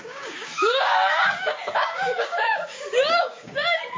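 Several people laughing and snickering together, their voices overlapping, with bits of unclear talk.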